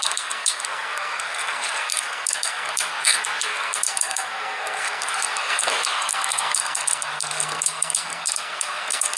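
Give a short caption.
Scattered sharp clicks and light clinks of small metal parts being handled and fitted, coming in irregular clusters over a faint steady background.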